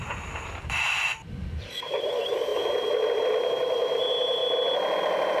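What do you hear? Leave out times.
RC model truck's reversing beeper sounding evenly spaced beeps in two runs, over a motor whine that rises and falls in pitch.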